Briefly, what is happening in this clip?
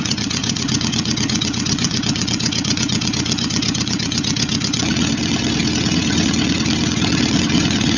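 A 1977 VW Westfalia bus's air-cooled flat-four engine, just started, idling steadily with a fast, even exhaust beat.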